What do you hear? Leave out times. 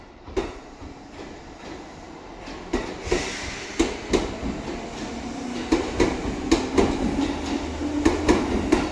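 Seibu electric train in red 'Akaden' livery rolling slowly past at close range, its wheels knocking irregularly over rail joints and points.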